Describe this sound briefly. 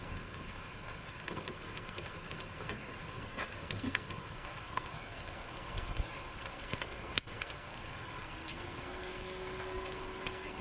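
Light rain pattering, with scattered drips and small ticks on nearby surfaces.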